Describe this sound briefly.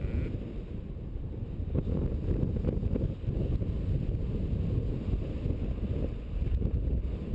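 Airflow buffeting the microphone in paraglider flight, a loud, steady low rumble.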